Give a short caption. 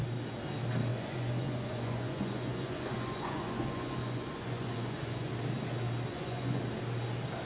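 Steady low hum with a thin, faint high-pitched whine above it: the background hum of a quiet room, with a few faint short knocks now and then.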